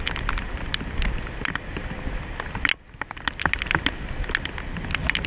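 Raindrops striking the camera housing in irregular sharp ticks, with one louder tick about halfway through.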